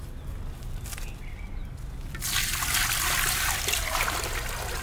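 Water poured from a clay pot into a large metal cooking pot, splashing onto the pot's bottom. The pour starts about halfway through and then runs steadily.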